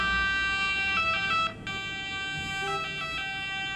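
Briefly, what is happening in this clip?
Italian fire-truck two-tone siren, switching repeatedly between a high note and a low note.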